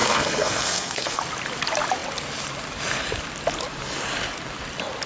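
Lake water splashing and lapping around dogs swimming close to the microphone, with scattered small ticks of rain hitting the water. The splashing is loudest in the first second and fades as the dogs pull away.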